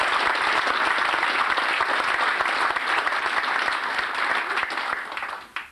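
Audience applauding: dense, steady clapping from a seated crowd that tapers off near the end.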